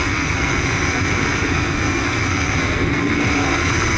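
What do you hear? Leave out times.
Motorcycle engine running steadily at cruising speed on a dirt road, with wind rushing past.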